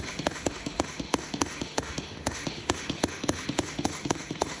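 A 268-shot, 1.2-inch fireworks cake firing a rapid, steady volley of shots, about four or five a second, with the bursts of its aerial effects crackling between them.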